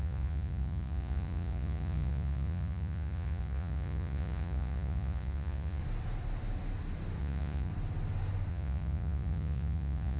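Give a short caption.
Motor cruiser's engines droning steadily at cruising speed, a strong low hum that swells and eases slightly, with a rush of wind and water noise over it.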